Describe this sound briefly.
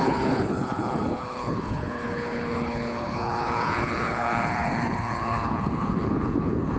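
Christen Eagle aerobatic biplane flying overhead.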